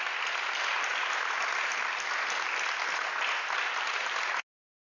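Audience applauding, a dense steady clapping that cuts off abruptly about four and a half seconds in.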